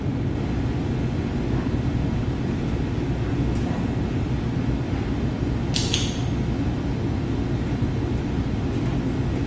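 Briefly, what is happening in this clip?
Steady low room rumble.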